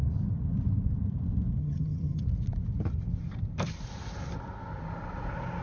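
Car running, a steady low rumble of road noise heard from inside the cabin. About three and a half seconds in there is a sharp click, then a steady tone of several notes held to the end.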